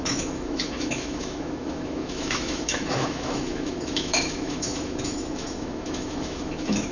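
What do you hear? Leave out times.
Metal forks clinking and scraping against salad bowls in irregular, scattered clicks as two people eat spinach salad.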